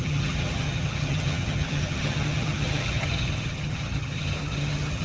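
Strong wind buffeting the microphone in a low rumble, over the steady hiss of surf washing up the beach.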